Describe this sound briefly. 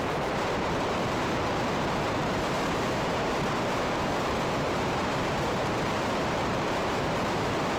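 Steady driving noise of a car on the road: engine, tyre and wind noise blended into one loud, unchanging rush.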